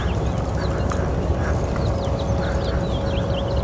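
A horse loping on soft arena dirt, its hoofbeats faint under a low rumble of wind on the microphone. Many short, high bird chirps sound throughout, with a faint steady hum.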